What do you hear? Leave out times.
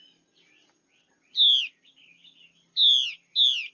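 Female Chinese hwamei calling.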